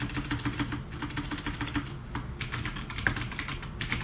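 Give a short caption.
Typing on a computer keyboard: clusters of key clicks broken by short pauses.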